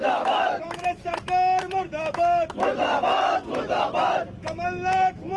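A group of men shouting protest slogans together in short, repeated phrases of about a second each.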